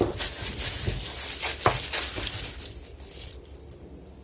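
Wooden spoon working gochujang into a stainless steel mixing bowl: a few soft knocks and taps in the first two seconds, then quieter scraping.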